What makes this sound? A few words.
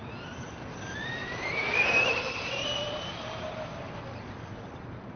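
RC car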